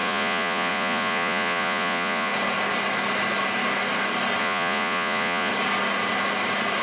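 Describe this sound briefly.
Recorded vacuum cleaner motor hum mixed with added white noise: a steady, unbroken hiss with a few constant humming and whining tones, never changing.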